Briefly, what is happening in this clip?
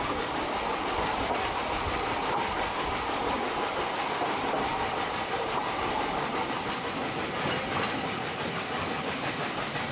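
A narrow-gauge steam train on the move, heard from an open carriage window: the steady clatter of the carriages running over the track, with steam hiss from the Beyer, Peacock 0-6-0 tank locomotive working at the head of the train.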